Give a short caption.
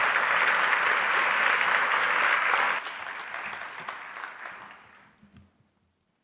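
Audience applauding.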